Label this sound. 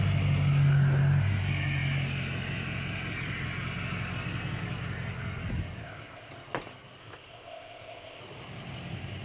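truck engine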